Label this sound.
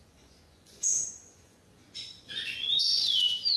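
sparrow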